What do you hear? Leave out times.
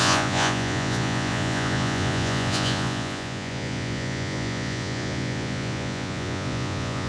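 Pot of stew chicken with red beans simmering and bubbling on a gas stove, under a steady low hum.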